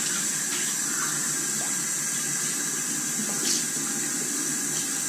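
Water running steadily from a bathroom sink tap, with a light click about three and a half seconds in.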